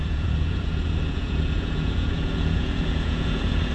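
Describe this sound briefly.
Kubota B2650 compact tractor's three-cylinder diesel and its front-mounted 2782B snow blower running, the blower's auger and impeller throwing snow with a steady mechanical whir over the engine hum.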